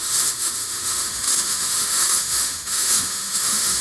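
Food frying in hot oil in a pan: a steady sizzle with crackles and a couple of sharper pops about a second and a half and two seconds in.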